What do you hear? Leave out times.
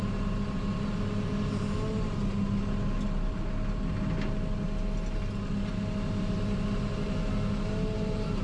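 JCB 48Z-1 mini excavator's diesel engine running steadily under work, heard from inside the cab. Its higher tones repeatedly dip and recover in pitch as the load on the engine changes.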